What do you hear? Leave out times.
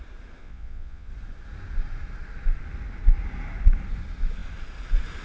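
Surf washing on a sandy beach, with wind buffeting the microphone in gusts.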